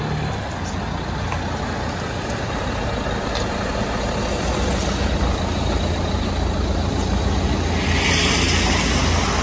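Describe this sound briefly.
Cars drawing up and idling in a queue at lowered level-crossing barriers: a steady low engine rumble.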